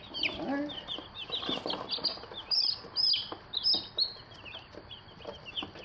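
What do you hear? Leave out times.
A flock of about thirty day-old broiler chicks peeping continuously, many high, short chirps overlapping with no break.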